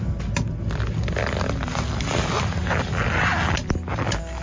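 A wood fire burning in a small sheet-metal camp wood stove, with a few sharp pops and cracks, the loudest just before four seconds in. Soft crunching of steps on packed snow runs between them.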